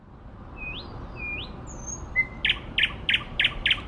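Small birds singing: two rising whistled notes and a high thin note, then a run of short chirps about three a second, over a faint hiss.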